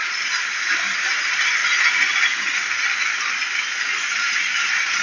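Battery-powered toy train engine running around a plastic track pulling a string of trucks: the steady whir of its small motor and gears with the rattle of the wheels on the track.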